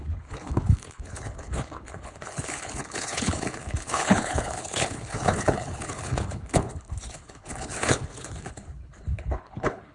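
Clear plastic shrink wrap being torn and peeled off a Blu-ray case, crinkling and crackling with many small snaps. It is busiest through the middle and dies down near the end.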